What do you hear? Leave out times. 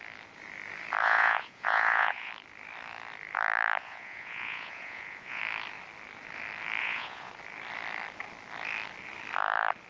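Wrinkled frog (Glandirana rugosa) croaking.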